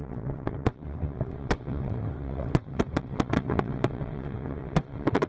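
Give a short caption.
Fireworks display: a rapid string of sharp bangs from bursting aerial shells.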